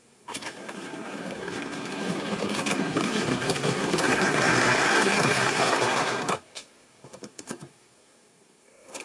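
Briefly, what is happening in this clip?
Model railway locomotive's electric motor whirring as it runs along the track, with the rattle of wheels on the rails, in three runs.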